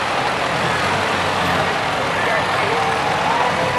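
Old farm tractor engines running steadily as the tractors drive slowly past, with voices of people nearby talking over them.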